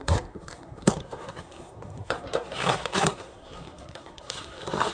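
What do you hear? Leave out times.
Plastic packing tape being slit with a key and peeled off a cardboard box: a few sharp clicks and scrapes.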